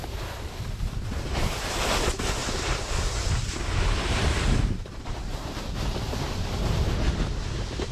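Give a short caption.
Wind buffeting the microphone of a camera moving fast down a ski slope, over the hiss of a snowboard sliding and carving on snow.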